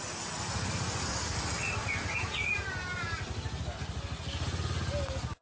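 Motorcycle engine idling with a steady low, fast-pulsing rumble. Near the end it cuts out abruptly and a loud, steady test-pattern beep takes over.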